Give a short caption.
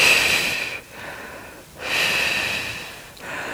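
A woman's faint, slow breaths close to the microphone.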